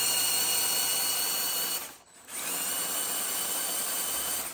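Two LEGO Powered Up L motors driving the LEGO Technic car's drivetrain and piston engine, running with a steady high whine. They run for about two seconds, stop briefly, then run again for about two seconds and cut off near the end.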